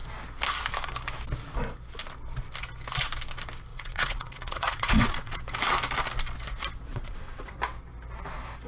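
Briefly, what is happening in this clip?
Foil wrapper of a baseball card pack being torn open and crinkled by gloved hands, with sharp crackles and rustles from handling the cardboard box and packs.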